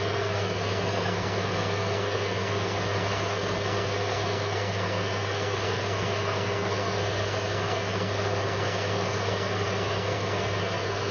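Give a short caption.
Fendt 930 tractor's six-cylinder diesel engine running at a steady, unchanging speed with a deep hum while the tractor stands still, powering a Schouten manure pump cart.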